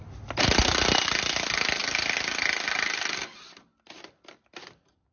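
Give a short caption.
Impact wrench hammering off the rear axle shaft nut.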